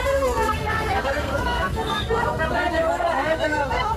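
Several people arguing heatedly at once, their loud voices overlapping, over a steady low rumble.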